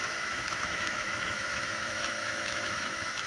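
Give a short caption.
Motorcycle on the move, heard from its own onboard camera: a steady rush of wind and road noise over a faint engine note that rises and falls gently with the throttle.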